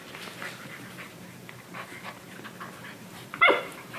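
Poodle puppy giving a short high-pitched yip about three and a half seconds in and a louder one right at the end, in play with another puppy; before that only faint scuffling.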